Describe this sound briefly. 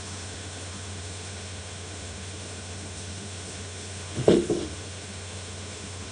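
Bathtub faucet running steadily, a continuous hiss of water.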